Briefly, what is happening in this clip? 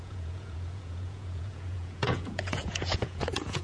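A steady low hum.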